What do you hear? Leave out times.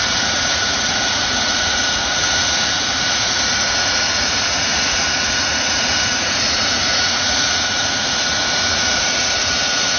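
Gulfstream III business jet on an engine and APU ground run: a steady, loud jet whine and hiss.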